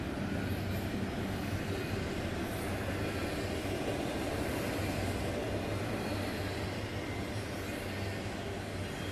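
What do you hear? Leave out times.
Double-stack intermodal freight train's well cars rolling past steadily.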